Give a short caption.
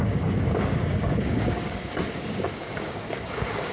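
Aerial fireworks bursting at a distance.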